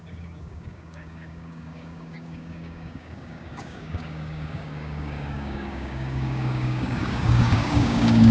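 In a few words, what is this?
rally car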